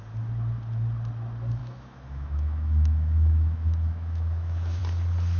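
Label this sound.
hum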